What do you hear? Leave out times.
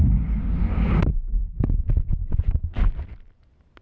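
Blackout Mini H quadcopter's four brushless motors and propellers buzzing steadily.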